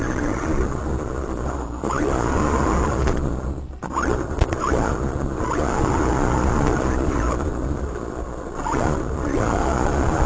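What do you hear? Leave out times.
Feiyue Eagle RC buggy driving over rough ground: its electric motor and gears whine up and down with the throttle over a steady rumble of tyres and chassis.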